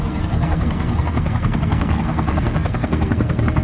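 Helicopter rotors passing, a steady, fast, even beat of blades over a low drone.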